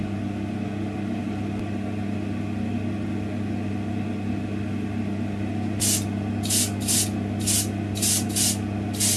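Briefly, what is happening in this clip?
Small spray booth's extraction fan humming steadily, with paint sprayed onto small diecast parts.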